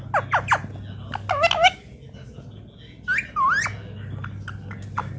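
Rose-ringed parakeet calling: a quick run of short, falling chirps, then a few longer squawks that dip and rise in pitch, with pauses between.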